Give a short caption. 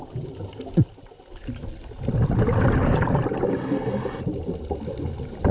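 Scuba diver breathing through a regulator underwater.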